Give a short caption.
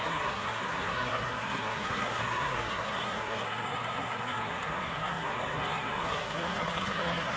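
Detroit Diesel Series 60 12.7-litre inline-six diesel engine of a Freightliner FLD120 tri-axle dump truck running as the truck drives.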